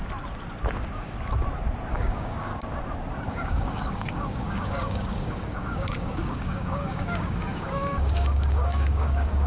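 Waterfowl calling, many short honking calls overlapping throughout. Two sharp clicks come about three seconds apart, and a low rumble sets in near the end.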